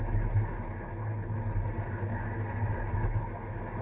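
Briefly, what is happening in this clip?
Ride-on miniature railway train rolling along the track: a steady rumble of the cars' wheels on the rails that swells and fades unevenly.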